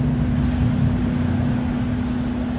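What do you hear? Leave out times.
Fire engine's diesel engine running in the station bay with a steady low hum.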